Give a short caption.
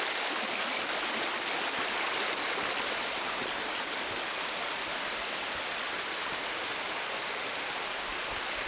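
Bandy Creek's shallow water running over rocks and small riffles.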